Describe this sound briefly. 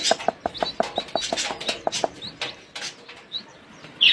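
Black francolin chicks peeping: many short, high chirps in quick succession.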